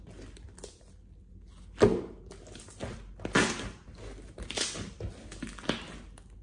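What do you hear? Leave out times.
Hands squeezing, stretching and poking a large pink slime, making irregular wet squelching and crackling sounds.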